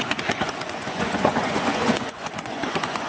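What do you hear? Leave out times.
Miniature ride-on railway cars rolling along the track: a steady rolling rumble with quick clicks and clatter from the wheels on the rails.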